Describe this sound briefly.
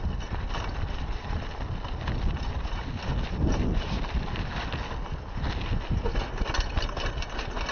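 Raleigh Ascent mountain bike rolling along a sandy dirt road: a steady rumble of the tyres and the moving bike, with frequent small clicks and rattles over the bumps.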